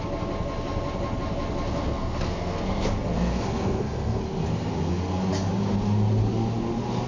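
Tosa Electric Railway tram running, heard from inside the driver's cab: its nose-suspended traction motors give a steady whining hum that shifts in pitch, with a few sharp clicks from the wheels on the rails.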